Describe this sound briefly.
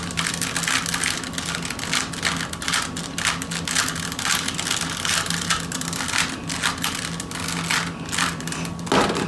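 3x3 Rubik's Cube being turned quickly by hand: a rapid, irregular run of plastic clicks and clacks as its layers rotate.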